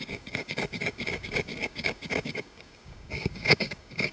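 Spine of a knife blade scraped rapidly back and forth along wood, about four strokes a second, rasping off fine shavings and wood dust. There is a brief pause a little under three seconds in before the strokes resume.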